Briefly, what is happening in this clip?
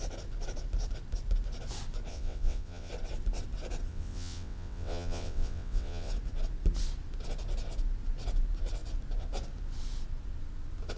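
Mechanical pencil writing on lined spiral-notebook paper: a run of quick scratchy strokes and small ticks of the lead, broken by a couple of short pauses.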